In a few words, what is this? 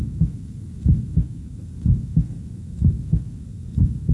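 heartbeat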